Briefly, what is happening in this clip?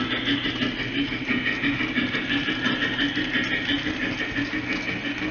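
O-gauge three-rail model trains running on tubular track: a steady motor hum with wheels clattering over the rails, slowly getting quieter as the train pulls away.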